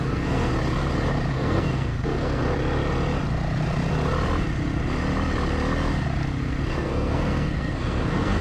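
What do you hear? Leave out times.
Dirt bike engine of a 2020 Kawasaki KLX300R, a single-cylinder four-stroke, running continuously and revving up and down again and again under changing throttle.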